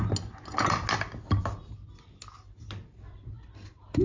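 Glass jars with bamboo lids and a glass detergent bottle clinking and knocking as they are handled, picked up and set down: a run of short, irregular clinks, with a louder hollow knock about four seconds in.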